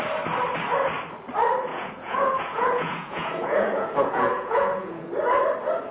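Belgian Malinois giving a string of short, high yelps and barks, worked up during bite work on a decoy's padded sleeve.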